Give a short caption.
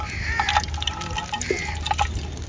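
Metal slotted skimmer scraping and clinking against an aluminium karahi while sliced garlic fries in oil and is lifted out, with repeated sharp clinks and a soft sizzle of frying oil.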